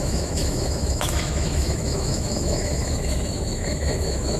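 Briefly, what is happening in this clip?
Night insects trilling steadily, two high pulsing trills at different pitches overlapping without a break.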